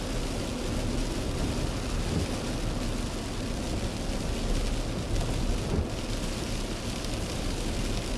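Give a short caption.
A car driving on a wet road in rain, heard from inside the cabin: a steady, deep rumble of tyres and engine with a lighter hiss of rain over it.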